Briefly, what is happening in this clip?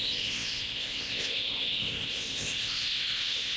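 Continuous budgerigar chatter and squawking, a dense high twittering without a break.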